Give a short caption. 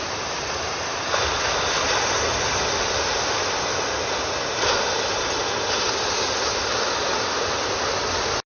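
Wind buffeting the microphone briefly.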